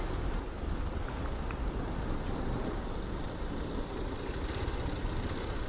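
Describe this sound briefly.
Motorcycle engine running steadily at cruising speed, with wind rushing over the rider's camera microphone.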